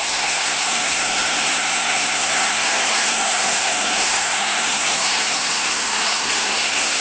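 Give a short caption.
A bicycle's homemade 'silencer', a strip cut from a plastic bottle fitted at the rear wheel, rattling continuously as the wheel spins. It makes a loud, steady, engine-like buzz meant to imitate a KTM motorbike's exhaust.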